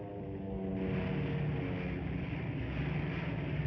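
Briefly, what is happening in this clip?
TBF Avenger's radial piston engine and propeller droning steadily in flight.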